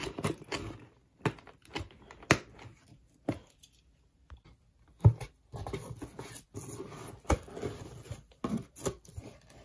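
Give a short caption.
Cardboard shipping box being handled and opened by hand: irregular scrapes, taps and tearing of tape and flaps.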